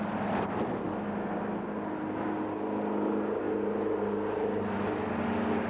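A vehicle engine running, a steady hum whose tones shift and thicken from about one and a half seconds in, as if the revs change. A short click about half a second in.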